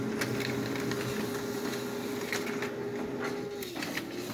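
Brother MFC-9340CDW printer running a copy job: a steady mechanical hum with light clicks. About four seconds in the hum dips in pitch and rises again as the printed page feeds out.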